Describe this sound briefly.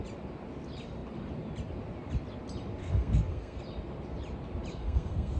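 Small birds chirping throughout in short, quick, falling notes.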